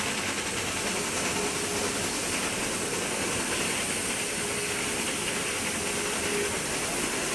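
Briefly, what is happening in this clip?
Two Shay geared steam locomotives hauling a long train of coaches upgrade: a steady, dense rush of locomotive exhaust and hissing steam mixed with wheel noise from the cars.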